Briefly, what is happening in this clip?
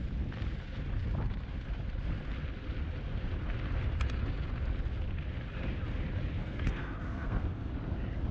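Steady wind rumble on a mountain bike's on-board camera microphone as the bike rides over a dirt trail, with scattered clicks and rattles from the tyres and bike on the rough ground.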